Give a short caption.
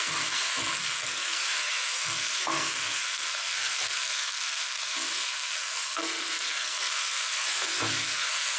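Chicken pieces sizzling in a little oil in a nonstick frying pan over a turned-up gas flame: the last minutes of stir-frying. A wooden spatula stirs them, scraping and tapping against the pan at irregular intervals over a steady sizzle.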